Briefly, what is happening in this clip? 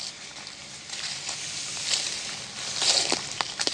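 Footsteps pushing through undergrowth.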